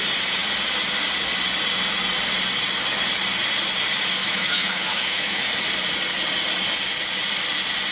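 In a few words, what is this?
sewing machine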